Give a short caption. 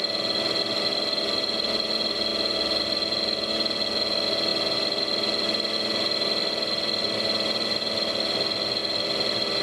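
A few clicks and knocks as a bit is fitted in a small mill-drill's chuck.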